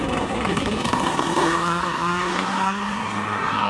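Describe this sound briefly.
Model tow plane's engine and propeller running at high power during an RC glider aerotow.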